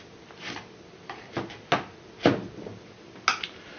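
Screwdrivers being set into the holder insert of their box: about half a dozen sharp, irregular clicks and knocks of the handles and shafts against the insert and box.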